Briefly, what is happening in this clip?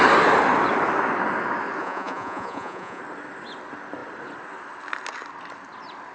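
A road vehicle passing by.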